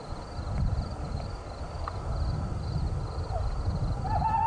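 Night ambience: an owl hoots with a quavering call near the end, over a steady low rumble and a faint, regular high chirping.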